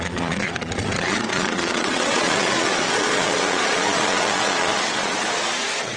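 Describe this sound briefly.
Jet turbine engine in a T-bucket hot rod whining, the high whine sliding up and down as it spools, over a low pulsing rumble.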